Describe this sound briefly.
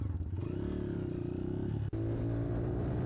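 Big-bore four-stroke dirt bike engine running after start-up: a steady idle.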